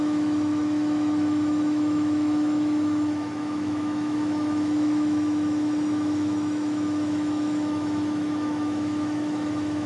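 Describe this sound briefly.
Doosan VCF 850LSR vertical machining centre running.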